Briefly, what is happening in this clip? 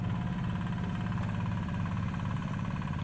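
Yanmar single-cylinder diesel engine of a two-wheel hand tractor running steadily under load while plowing a flooded rice paddy, with a low, even beat.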